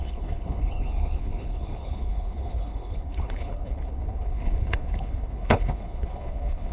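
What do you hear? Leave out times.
Wind rumbling on the microphone beside the water.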